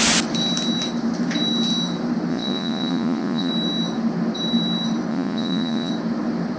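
Electric rice cooker beeping: six high, even beeps about one a second, each about half a second long, stopping about six seconds in, over a steady low hum. A brief burst of static hiss opens the sound.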